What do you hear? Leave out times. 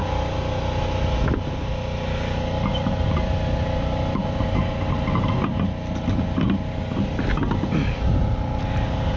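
A motor running steadily, a hum with several constant tones. Scattered knocks and clunks come over it as a steel wheel is fitted onto the hub and its lug nuts are started by hand.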